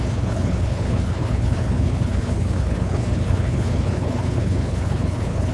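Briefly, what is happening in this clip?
Motorboat engine running steadily at wakesurfing speed, a low drone under the rush of wind and churning wake water.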